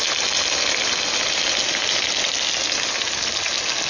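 Curry-seasoned chicken pieces frying in hot oil in a metal pot: a steady sizzle with many small crackles.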